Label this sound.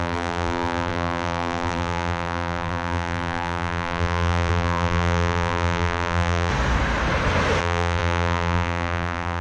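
wind noise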